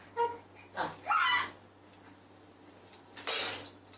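A baby's short, high-pitched coos and squeals, a few separate sounds with pauses between, the loudest about one and a half seconds in and again near the end.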